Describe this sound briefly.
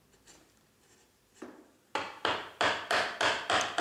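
Round wooden carver's mallet striking a gouge that cuts into limewood. A few light taps come first.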